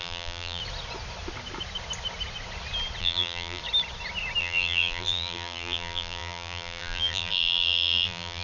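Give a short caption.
Songbirds chirping in short repeated phrases.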